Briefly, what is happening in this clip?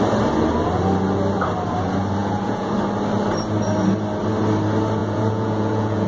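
New Holland RG140B motor grader's diesel engine running steadily, heard from inside the cab.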